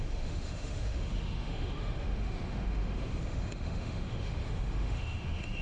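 Busy street traffic: a steady low rumble of passing vehicles, with a horn sounding near the end.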